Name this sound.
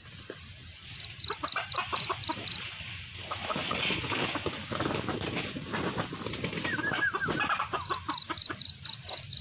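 rooster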